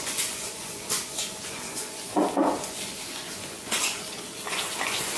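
Two quick knocks against a hard placemat on a table, about halfway through, as a small snack is put down on it in front of a puppy. Otherwise a quiet room.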